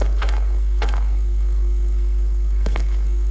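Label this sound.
electrical hum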